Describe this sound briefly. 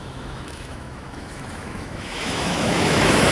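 Ocean surf.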